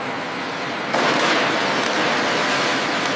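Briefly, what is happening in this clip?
Welding sparks hissing and crackling.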